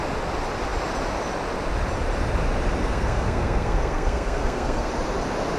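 Steady rush of small waves washing onto a sandy beach, mixed with wind buffeting the microphone.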